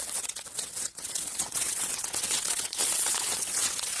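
Clear plastic packaging crinkling and rustling as it is handled, a continuous run of fine crackles that grows louder toward the middle.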